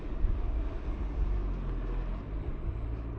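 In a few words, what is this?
wind noise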